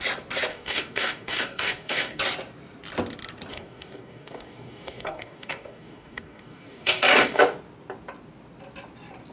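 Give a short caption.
Socket ratchet wrench clicking steadily as it backs out the carburetor's mounting bolts on a lawnmower engine, in two separate runs, one per bolt.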